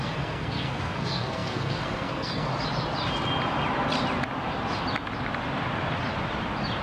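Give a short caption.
Outdoor street ambience.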